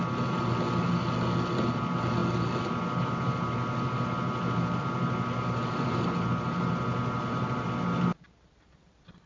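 Grizzly G0750G metal lathe running under power on the final single-point threading pass on a 1-inch rebar bolt. Its geared headstock gives a steady whine while the tool takes a light cut of about five thousandths. The sound cuts off suddenly about eight seconds in.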